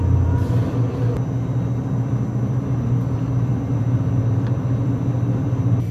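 Steady low machine hum with a rumbling noise, which gets quieter about six seconds in.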